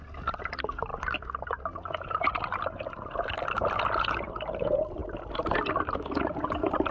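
Underwater water noise: gurgling and bubbling as water rushes past the camera, louder from about three and a half seconds in, with many scattered clicks.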